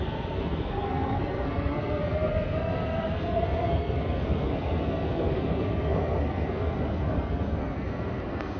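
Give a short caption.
Shanghai Metro Line 1 01A04-series electric train departing the platform: a steady electric hum.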